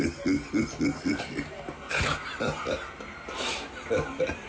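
A man laughing hard in short breathy pulses, about four a second at first, then breaking into scattered bursts of laughter.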